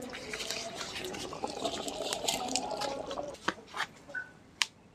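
Spicy coconut-milk sauce bubbling and popping as it simmers in a wok, for about three and a half seconds. After that come a few separate sharp clicks.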